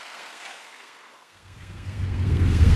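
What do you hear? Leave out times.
Ocean surf.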